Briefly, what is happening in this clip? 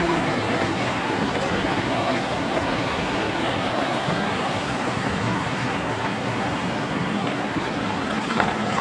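A hearse and police cars driving slowly past: a steady wash of engine and tyre noise.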